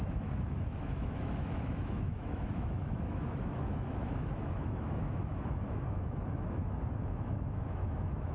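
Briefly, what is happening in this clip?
A car driving along steadily: a constant low rumble of engine and tyres on the road, with some wind buffeting the microphone.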